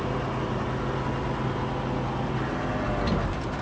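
Crane truck's engine running steadily, with a short clatter a little over three seconds in.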